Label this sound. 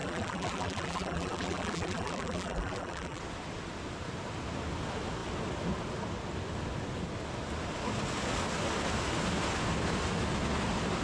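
ocean waves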